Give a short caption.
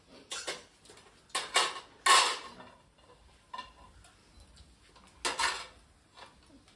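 Plates clattering as they are dropped into a metal mixing bowl, in several short bursts.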